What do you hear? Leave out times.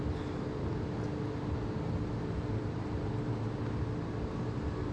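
Steady machine hum of sandwich-shop equipment, with a low rumble under two held tones. A few sharp knocks and clatters of work at the counter stand out over it.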